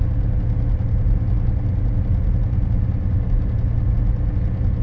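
Vehicle driving at a steady speed, heard from inside the cabin: a steady low rumble of engine and road noise.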